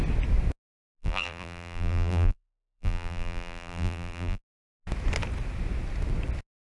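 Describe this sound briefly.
Low rumbling wind and handling noise on the microphone, with scattered clicks and knocks.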